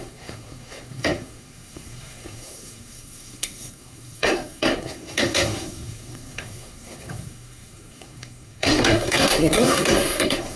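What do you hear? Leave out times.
Iron tawa knocking and clanking against a gas stove's burner as it is held upside down over the flame and turned around. A few separate knocks.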